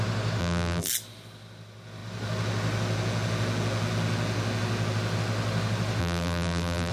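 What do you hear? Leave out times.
Arc welding in progress.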